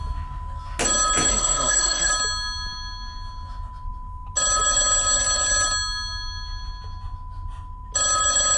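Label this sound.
phone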